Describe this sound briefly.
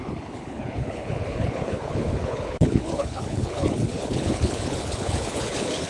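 Wind buffeting the microphone over the wash of surf on a sandy beach, with faint distant voices.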